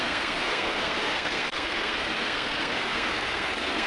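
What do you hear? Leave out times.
Gas welding torch flame.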